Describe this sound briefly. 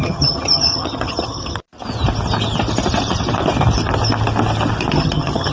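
Horse's hooves striking asphalt in a quick, steady clip-clop as a young horse is led along a paved road at a brisk gait.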